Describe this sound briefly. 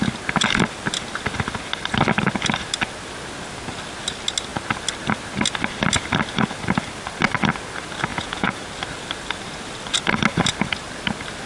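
Mountain bike clattering down a rough dirt trail: irregular knocks, clicks and rattles from the bike jolting over roots and stones.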